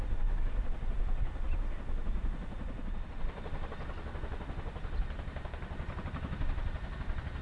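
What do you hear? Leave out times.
Boeing CH-47 Chinook tandem-rotor helicopters running, with a heavy low rotor beat and the whine of their T55 turboshaft engines.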